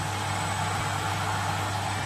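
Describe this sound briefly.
Steady low electrical hum from lab equipment.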